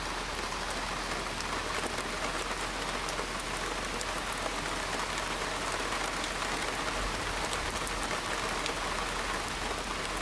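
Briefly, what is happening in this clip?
Heavy rain falling steadily, a dense even downpour with scattered close drop ticks.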